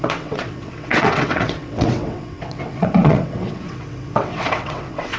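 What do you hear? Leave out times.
A spatula knocking and scraping as it loads whipped cream into a piping bag: irregular sharp taps and clicks.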